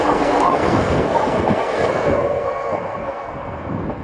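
Two-car diesel railcar train passing through the station at speed without stopping, the rumble and clatter of its wheels loud at first and then fading away over the last two seconds or so.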